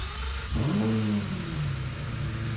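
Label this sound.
car engine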